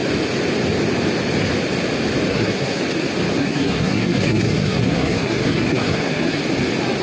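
Fast, foaming river water rushing and churning steadily, swelling a little about three and a half seconds in.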